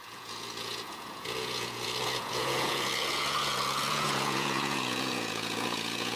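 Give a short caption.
Old Land Rover Series four-wheel drive's engine pulling and revving as it drives over a rough grass track, its pitch climbing and dropping as it accelerates and changes gear.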